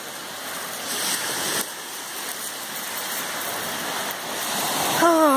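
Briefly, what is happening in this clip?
Small waves breaking and washing up a shingle beach, the surge swelling and easing in turn.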